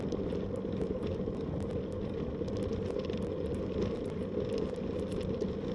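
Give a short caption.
Mountain bike ridden fast, heard from a bike-mounted action camera: wind rushing over the camera and tyres rolling on a dirt trail.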